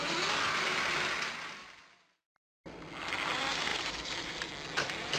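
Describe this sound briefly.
Vintage 9V Lego train motors whirring and wheels rattling over the plastic track, growing louder and fading several times as trains pass close by, with sharp clicks in between.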